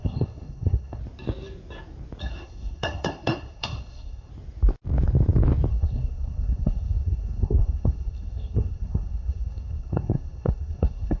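Irregular dull thumps with scattered metal clicks and clinks: a steel serving spoon stirring, scraping and tapping in a metal pot of cooked rice.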